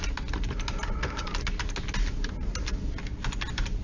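Typing on a computer keyboard: an irregular run of light key clicks.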